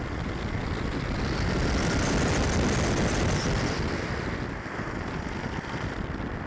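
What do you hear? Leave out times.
HobbyKing Trooper 1/10 short-course RC truck heard from an onboard camera while lapping on tarmac.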